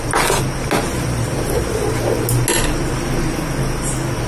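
Metal spoon clinking against a bowl as milk powder is stirred into warm milk: three sharp clinks, about a third of a second in, just under a second in, and near the three-second mark.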